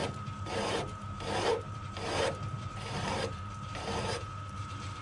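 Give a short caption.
Small metal lathe switched on and running with a steady motor hum and whine.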